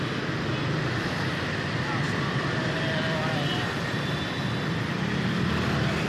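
Steady road noise of riding a motorbike through dense scooter traffic: engines running and wind on the microphone, with no single sound standing out.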